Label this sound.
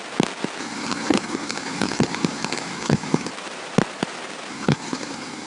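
clicks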